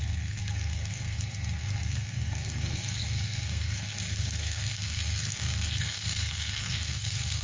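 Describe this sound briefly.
Melted margarine sizzling in a wok.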